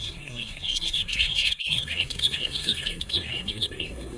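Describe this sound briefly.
Sooty-headed bulbul (kutilang) calls.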